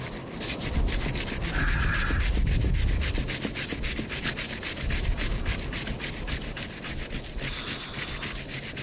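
A rolled bandage filled with charcoal is rolled hard back and forth between two flat pieces of wood under downward pressure. It makes a quick, even rubbing of several strokes a second, the friction that heats the roll until an ember forms for a fire.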